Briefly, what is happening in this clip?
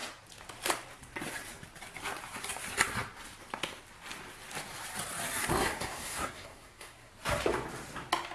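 Scissors snipping through a cardboard book parcel, with cardboard handling and paper and bubble-wrap packaging crinkling as the book comes out. Many short separate clicks and rustles.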